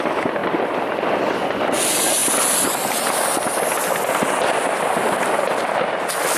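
Weco Elysium 16-shot, 14 mm consumer firework battery firing: a dense, unbroken run of crackles and pops. A strong hiss comes in about one and a half seconds in and slowly fades, and another starts near the end.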